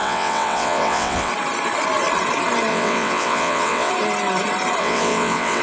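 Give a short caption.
Voices from a played-back talk-show clip, heard under a steady, even rushing noise that starts abruptly and holds level.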